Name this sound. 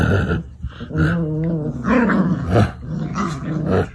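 puppy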